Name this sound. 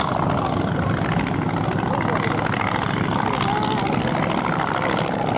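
airplane engine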